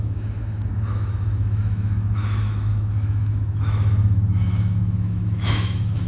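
Heavy, noisy breathing of a person winded from hard exercise: a breath about every second and a half, the strongest near the end, over a steady low hum.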